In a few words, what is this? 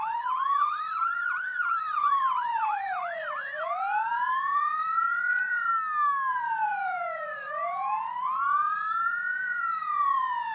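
fire engine siren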